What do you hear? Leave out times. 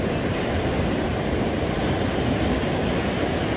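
Ocean surf breaking and washing up a sandy beach, a steady, unbroken rush of waves with no separate crashes.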